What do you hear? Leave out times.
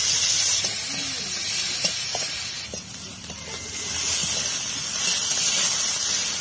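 Chopped leafy greens and dried red chillies sizzling in hot oil in a steel wok, with a metal spatula scraping and clicking against the pan as they are stirred.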